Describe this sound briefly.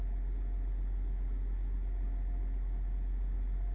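Class 175 Coradia diesel multiple unit's underfloor Cummins engines idling with a steady deep hum.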